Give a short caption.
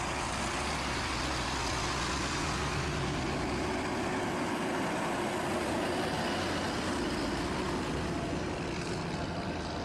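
Heavy farm tractor engines running steadily under load, a dense engine noise with a strong low hum.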